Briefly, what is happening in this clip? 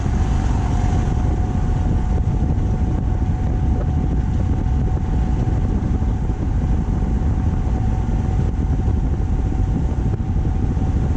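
BMW R 1200 C motorcycle's boxer-twin engine running steadily while cruising, under heavy wind and road rush.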